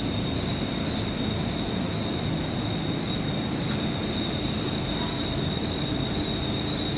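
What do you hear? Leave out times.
Large ventilation fans of a controlled dairy shed running steadily: an even rushing noise with a constant high whine on top.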